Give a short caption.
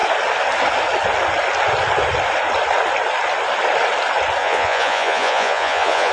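Shallow river rushing steadily over stones.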